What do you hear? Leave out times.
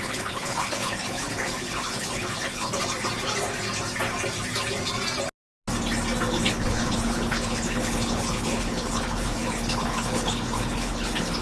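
Water churning and splashing from an aquarium powerhead pump running in the tank.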